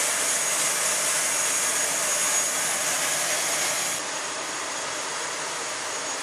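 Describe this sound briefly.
Twin-engine turboprop airliner's engine running on the apron, a loud steady whine and rush.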